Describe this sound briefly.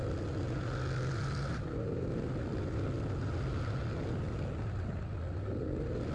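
Steady engine and road noise of a vehicle being driven along a road.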